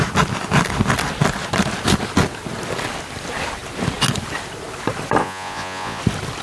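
A knife sawing through the hard crust of a round loaf of bread, crunching with each stroke about three times a second, then a few separate cracks as the loaf is handled.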